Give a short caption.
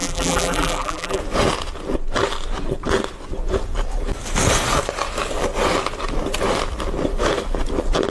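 Close-up crunching, biting and chewing of soft, powdery frozen ice: a dense, continuous run of crisp crunches and scrapes.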